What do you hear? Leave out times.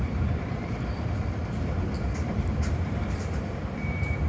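Diesel engine of a large route bus running as it manoeuvres.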